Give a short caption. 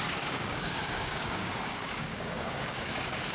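Sea surf washing onto a beach.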